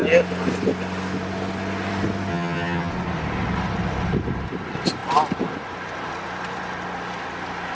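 Car engine drone and road noise heard from inside the cabin while driving, a steady low hum that falls away about two and a half seconds in, leaving a quieter steady drone.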